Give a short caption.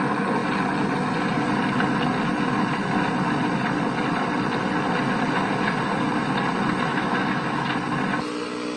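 A loud, steady motor-like running noise.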